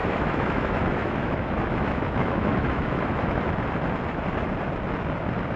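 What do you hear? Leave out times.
Steady wind rush over the microphone of a Honda CB500F motorcycle cruising at road speed, with the engine and tyre noise blended underneath.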